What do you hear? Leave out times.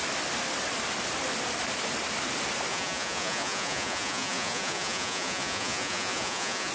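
Waterfall: several cascades of water falling down a rock face, making a steady, unbroken rush.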